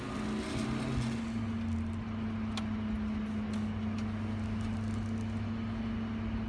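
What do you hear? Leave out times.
A vehicle's engine heard from inside the cabin as it accelerates.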